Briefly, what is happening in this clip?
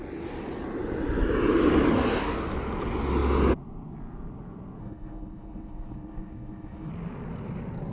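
Wind and road noise picked up by a handlebar-mounted action camera on a moving road bike, a rushing noise that swells and fades several times.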